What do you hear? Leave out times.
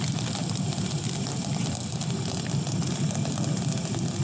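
Fried rice sizzling and crackling in a pan over a camping stove.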